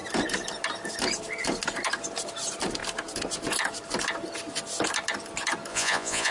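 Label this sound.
hand tools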